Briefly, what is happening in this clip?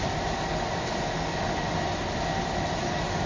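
Bakery dough-sheeting machine running steadily, its motor, belts and rollers making a dense mechanical rumble with a steady hum.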